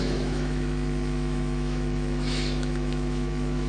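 Steady electrical mains hum from the microphone and recording chain: a low buzz with many evenly spaced overtones. A faint soft hiss comes about two seconds in.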